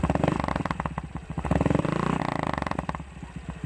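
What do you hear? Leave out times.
Yamaha Mio i 125 scooter's single-cylinder four-stroke engine running through an Organ Sport V3 'chicken pipe' aftermarket exhaust freshly repacked with new fiber matting, idling with repeated short throttle blips that are kept well short of full revs.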